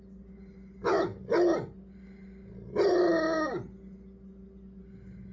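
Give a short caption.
Basset hound barking and baying.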